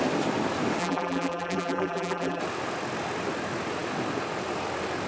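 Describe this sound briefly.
Speedboat under way, with water rushing along the hull and wind buffeting the microphone in a steady, unbroken noise.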